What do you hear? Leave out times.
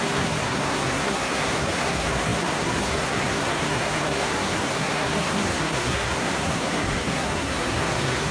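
Muddy floodwater rushing down a street as a fast torrent, a steady, unbroken rush of water strong enough to have torn the asphalt from the road.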